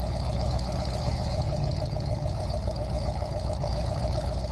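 Full-size demolition derby pickup's engine idling steadily, heard from inside the gutted cab, its exhaust venting through open stacks up through the hood.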